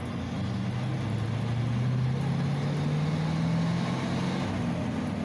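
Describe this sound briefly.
Inside a PAZ 320302-22 bus on the move: its ZMZ-52450A V8 petrol engine pulling under load.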